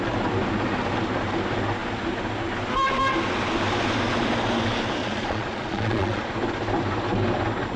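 Street traffic noise, broken about three seconds in by two quick toots of a vehicle horn.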